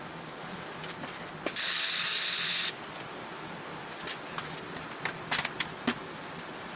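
A loud hiss of spraying air or gas, starting about one and a half seconds in and cutting off suddenly about a second later. After that come a few sharp clicks and taps as a quick-grip bar clamp is worked on the aluminum panels, over a low steady hum.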